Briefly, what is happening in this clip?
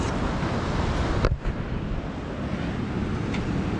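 Wind buffeting the microphone, a steady noisy rush strongest in the low end, with surf washing in underneath.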